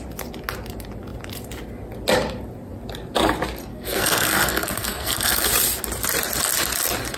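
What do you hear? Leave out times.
Paper burger wrapper and plastic sauce sachets crinkling and tearing as they are handled, in scattered small clicks and rustles.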